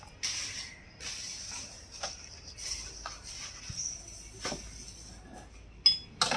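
Soft rustling hiss with scattered light clicks and knocks from handling, and a louder knock near the end.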